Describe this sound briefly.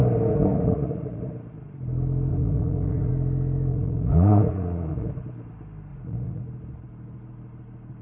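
BMW M140i's 3.0-litre turbocharged straight-six running on its standard factory exhaust, heard at the tailpipes.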